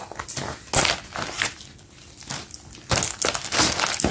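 Plastic mesh zipper pouch being handled, crinkling in short scattered crackles, with a sharper click about a second in and a busier stretch of crinkling from about three seconds on.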